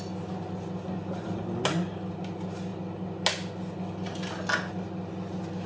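Dried lasagna sheets clicking against a glass baking dish as they are laid in: three short, sharp clicks, the middle one the loudest, over a steady low hum.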